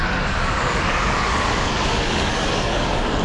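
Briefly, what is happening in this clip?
Jet aircraft flying past overhead.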